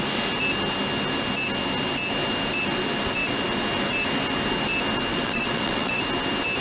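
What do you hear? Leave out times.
SAN-EI handheld ECG monitor beeping with each detected heartbeat: short high-pitched beeps at a regular pace over a faint steady hum.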